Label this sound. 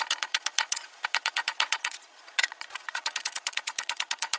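hatchet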